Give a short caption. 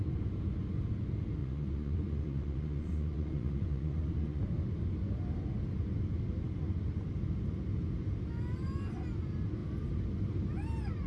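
Steady low rumble of jet engines and rushing air inside an airliner cabin on approach to land.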